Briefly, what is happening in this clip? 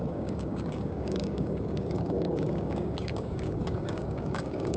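Cats chewing food from plastic trays.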